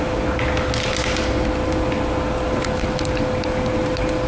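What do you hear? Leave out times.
Plastic window-tint film handled and pressed onto a wet car door window, giving scattered small crackles and clicks with a couple of brief swishes.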